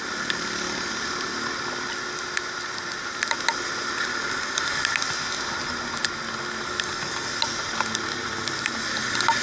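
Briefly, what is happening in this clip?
Raindrops tapping irregularly close to the microphone of a motorcycle-mounted camera, over a steady hiss of riding through rain on a wet road.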